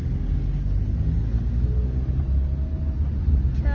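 Car driving along, a steady low rumble of road and engine noise heard from inside the cabin.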